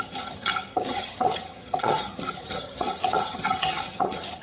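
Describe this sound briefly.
A spoon stirring and scraping whole spices (coriander seeds, cinnamon, cloves) around a hot kadai as they dry-roast.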